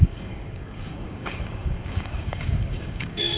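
A vehicle horn gives one short, loud honk about three seconds in.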